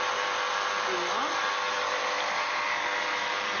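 Hurom slow auger juicer's electric motor running with a steady whirring hum that cuts in suddenly just after the start.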